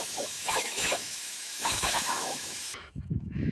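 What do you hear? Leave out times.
Garden hose spraying a loud, hissing jet of water at a boxer dog that bites at the stream.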